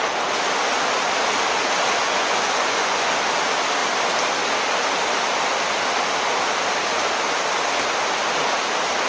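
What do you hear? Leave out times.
Heavy monsoon rain pouring down, a dense steady hiss that neither rises nor falls.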